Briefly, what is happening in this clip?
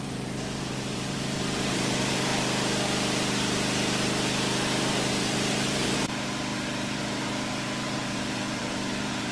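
Heavy diesel engines idling steadily, with a hiss over the top.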